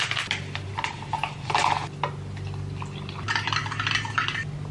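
A small plastic sachet being torn open and crinkled in the hands, then a metal spoon stirring in a ceramic mug, scraping and clinking against its sides, about three and a half seconds in. A faint low hum runs underneath.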